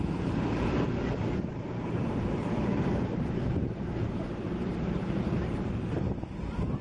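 Steady low rushing noise, the mix of an inflatable bouncy obstacle course's electric air blower and wind buffeting the microphone. A few faint high squeaks come near the end.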